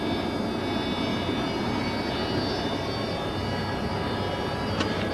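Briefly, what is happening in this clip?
Heavy truck's diesel engine and road noise heard from inside the cab, running steadily.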